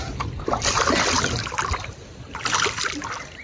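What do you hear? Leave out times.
Water splashing and lapping at the side of a small fishing boat as a hooked spotted gar fights beside it.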